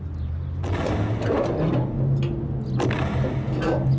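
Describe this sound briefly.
A low steady hum with irregular knocks and rattles over it, about eight of them scattered through.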